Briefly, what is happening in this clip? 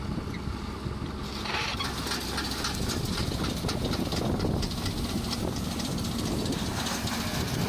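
Old John Deere combine harvester's engine running steadily.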